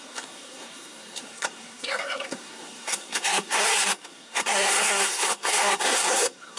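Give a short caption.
Cordless power tools, a drill and a Makita jigsaw, cutting a round opening for a subwoofer in a boat's seat top.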